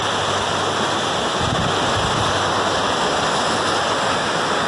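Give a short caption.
Ocean surf washing against rocks along the shore.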